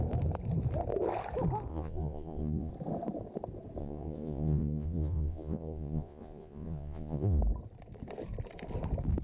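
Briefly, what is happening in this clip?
Muffled water gurgling and sloshing, dull and low with little high sound and many small knocks, as heard from a camera underwater.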